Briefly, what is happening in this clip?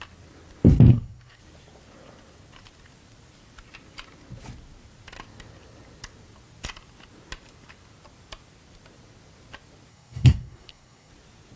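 Scattered small plastic clicks and ticks as a screwdriver pries at the clipped-together hard plastic of a vintage G.I. Joe Cobra F.A.N.G. toy helicopter.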